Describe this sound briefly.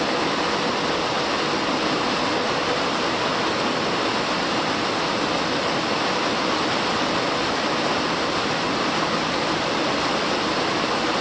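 Airbus A319 airliner on approach to land: a steady, loud rush of jet engine and airflow noise with a faint constant hum.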